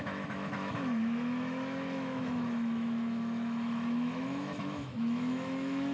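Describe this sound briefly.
Car engine held at steady high revs during a burnout, the rear tyres spinning and smoking on the skid pad.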